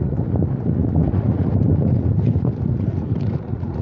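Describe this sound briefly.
Wind buffeting the microphone, heard as a heavy, uneven low rumble, with a few faint knocks and splashes as a wire fish pot is hauled out of the water against the boat's side.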